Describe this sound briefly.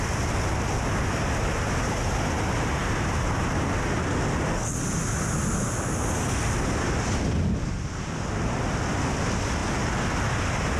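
Loud, steady rush of air over the jumper's camera microphone in fast flight during a BASE jump.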